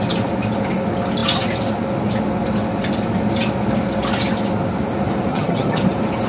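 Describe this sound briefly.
Kitchen tap water running into a sink as watercress is rinsed in a plastic colander, with splashing and a few light knocks, over a steady hum.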